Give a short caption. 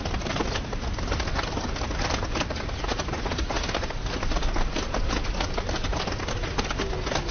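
Rainwater dripping and pattering on leaves after rain: a dense, irregular run of small ticks.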